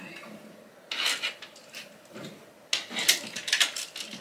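Clothes hangers clacking and scraping along a closet rod as a shirt is hung up, with clothes rustling: one short burst about a second in, then a cluster of sharp clicks and rattles from about three to four seconds in.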